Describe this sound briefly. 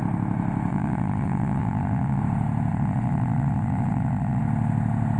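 1973 Kenworth logging truck's diesel engine running on its Jake brake (engine compression brake) while the loaded truck descends.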